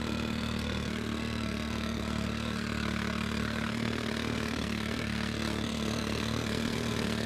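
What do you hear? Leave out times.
Pneumatic air chisel with a pointed bit hammering rapidly and steadily on a cut-off bolt stub seized in a leaf spring's rubber bushing sleeve.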